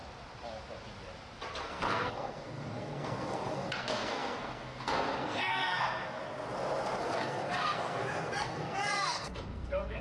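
Wordless vocal noises from people, short rising-and-falling squeals and whoops, mixed with a few sharp knocks.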